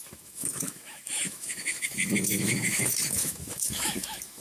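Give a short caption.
Dogs play-fighting over a stuffed toy: scuffling and rustling on the couch and carpet.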